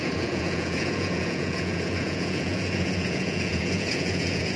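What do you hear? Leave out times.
Kubota DC-105X combine harvester running while harvesting rice: a steady diesel engine drone with a constant low pitch.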